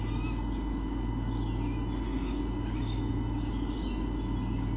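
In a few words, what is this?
electrical hum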